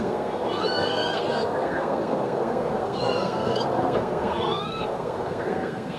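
Gulls calling: about four short calls spaced a second or two apart, each rising and then holding level, over a steady rush of background noise.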